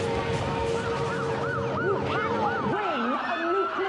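Several emergency-vehicle sirens sounding at once, their pitch rising and falling quickly from about a second in, over a steady hum that stops about three seconds in.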